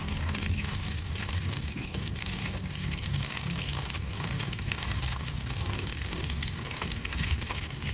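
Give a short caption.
Water gushing from a pipe onto cassava and pumpkin chunks in a woven bamboo basket, steady throughout, with splashing and rattling as a hand stirs and rubs the pieces to rinse them.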